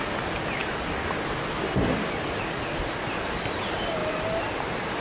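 Outdoor daytime ambience: insects keep up a steady high buzz over a soft background hiss, with a few faint chirps and a single soft thump about two seconds in.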